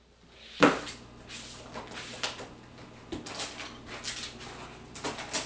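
Rummaging while searching for a key: a sharp knock just under a second in, then irregular shuffling, rustling and light knocks of things being moved about.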